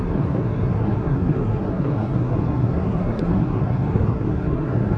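Jet airliner cabin noise in flight: a steady, even roar of engines and rushing air, heaviest in the low end.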